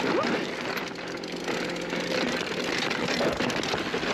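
Mountain bike rolling fast over a rocky trail: tyres crunching over gravel and rock, with a dense run of rattling clicks and clatter from the bike.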